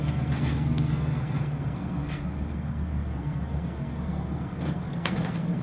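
Steady low motor hum, with a few short light clicks over it.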